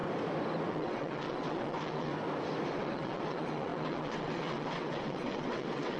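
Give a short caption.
Electric passenger trains rolling past on electrified track, a steady rumble with the wheels clicking over rail joints in irregular runs.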